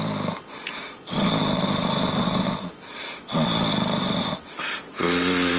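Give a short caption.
A person imitating a car engine with their voice for a toy car.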